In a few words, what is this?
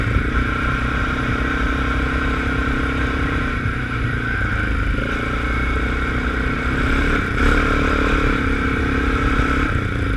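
ATV engine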